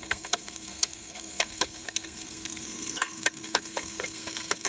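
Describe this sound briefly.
Egg frying and sizzling in hot oil in a nonstick pan, with a utensil repeatedly scraping and tapping on the pan as the egg is scrambled and stirred through the rice.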